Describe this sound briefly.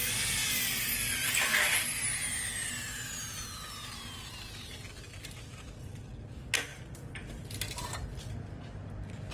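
Red corded electric drill boring into aluminium profile tubing.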